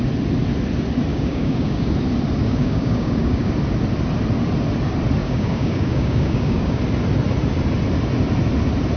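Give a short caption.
Steady roar of rushing water from the wide, low cascade of the Manavgat River waterfall, heaviest in the low range.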